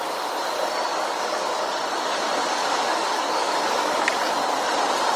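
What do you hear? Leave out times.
Steady rush of a flooded creek's running water.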